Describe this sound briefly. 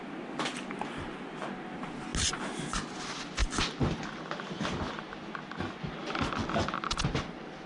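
Irregular knocks and clicks over faint room noise.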